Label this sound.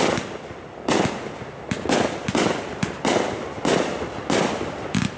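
fireworks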